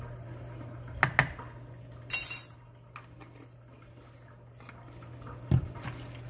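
Metal spoon tapping twice on a plastic mixing bowl, then a brief clatter of the spoon being put down, and a soft thump near the end as a hand presses into the bowl. A faint low steady hum runs underneath.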